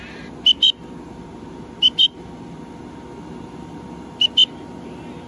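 A person whistling short two-note calls, the second note a little higher, repeated four times about every one to two seconds, over a steady low rumble.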